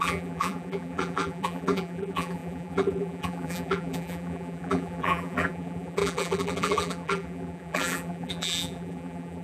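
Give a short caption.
Metal spoon clinking and scraping against steel kitchen utensils: a long run of irregular clinks, some with a brief ring, over a steady low background hum.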